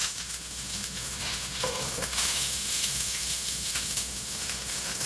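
Breaded fish fillets frying in shallow oil in a skillet: a steady crackling sizzle that swells a little about halfway through.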